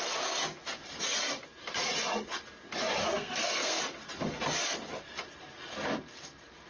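Hand plane being pushed along a wooden frame piece in about half a dozen rasping strokes, roughly one a second, shaving off wood; the strokes stop about five and a half seconds in.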